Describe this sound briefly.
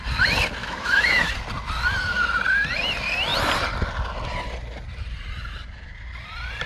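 Brushless electric motor of a 1/10-scale RC trophy truck whining, its pitch rising and falling again and again with the throttle, with several long climbing runs to full speed.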